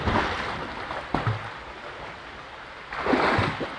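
Water splashing as swimmers move through a rock pool: a splash that dies away over the first couple of seconds, then a louder rush of splashing about three seconds in.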